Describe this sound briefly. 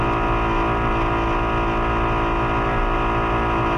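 Motorboat engine running at a constant cruising speed while towing a kneeboarder, a steady unchanging drone, with wind rumbling on the microphone.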